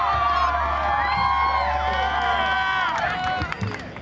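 Audience cheering and whooping, many voices at once, dying away about three and a half seconds in.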